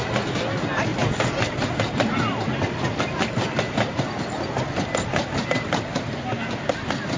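Wheels of a 5/12-scale riding train's passenger cars rolling past, clicking regularly over rail joints in a fast, even run, with passengers' voices mixed in.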